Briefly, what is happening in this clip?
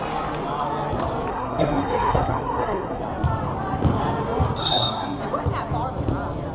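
Volleyball being struck with sharp smacks several times during a rally, with players and spectators calling out and cheering around it, and the echo of a large hall.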